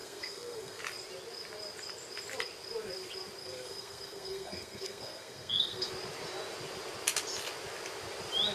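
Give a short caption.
Ambient insect chorus: a steady high pulsing trill with scattered faint clicks.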